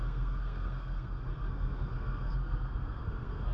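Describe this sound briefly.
Dive boat's engine running steadily as it motors along, a low drone under an even hiss of water and wind.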